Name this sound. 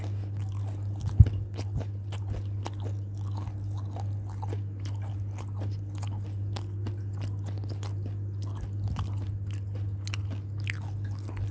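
chewing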